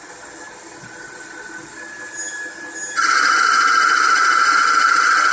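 A CNC-converted South Bend SB1001 lathe runs quietly with faint high tones. A little over two and a half seconds in, the tool cuts into the spinning wooden workpiece, and a loud, steady, high-pitched cutting whine with hiss sets in suddenly.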